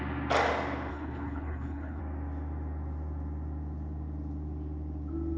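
A gong struck once about half a second in, ringing and slowly fading over the lingering decay of a loud ensemble hit. Near the end, mallet-percussion notes begin climbing upward in steps.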